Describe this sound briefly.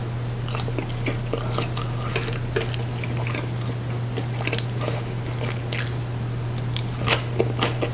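Close-up chewing and crunching of spicy green papaya salad and fried fermented fish, wet crackly mouth sounds coming in quick irregular bites.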